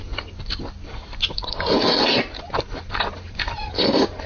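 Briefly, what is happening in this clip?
Close-miked eating of wide flat noodles in spicy broth: wet chewing and small mouth clicks.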